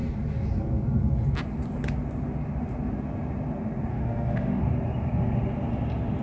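Distant jet airliner engines, a low steady rumble, with a couple of faint clicks about one and a half and two seconds in.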